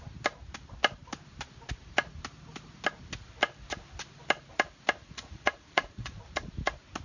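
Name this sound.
knife chopping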